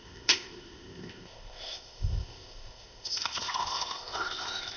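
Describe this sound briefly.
A wooden spoon stirring milk in a stainless steel saucepan, with scattered sharp knocks against the pan.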